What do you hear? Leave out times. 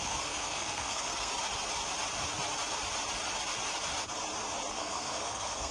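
River water rushing over a weir and through rapids: a steady, even rush of whitewater.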